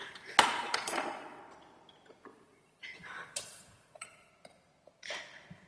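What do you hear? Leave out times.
Containers and tools being handled on a tabletop: clicks, taps and knocks in irregular clusters.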